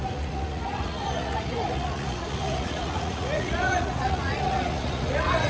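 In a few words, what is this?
traffic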